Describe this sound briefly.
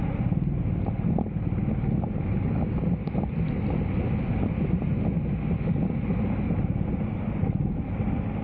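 Steady rumble of wind buffeting the microphone and rain falling on floodwater, with a low steady hum running underneath and scattered small ticks.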